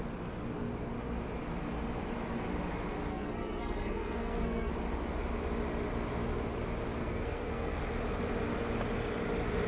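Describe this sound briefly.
City street traffic.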